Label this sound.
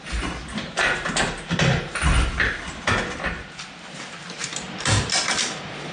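metal tools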